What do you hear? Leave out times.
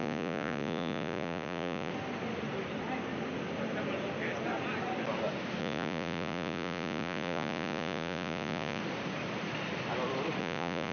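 Indistinct voices of people talking over a loud, steady rushing noise.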